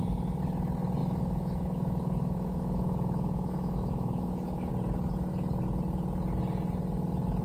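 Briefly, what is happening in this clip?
Steady electric hum of a model railroad turntable's drive motor as it slowly rotates the turntable bridge.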